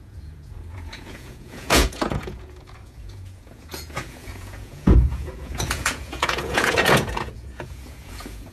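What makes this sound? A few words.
hand mixer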